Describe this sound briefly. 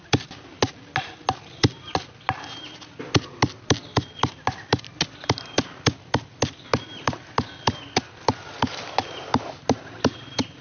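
Wooden pestle pounding coarse salt and fresh red chilies in a wooden mortar.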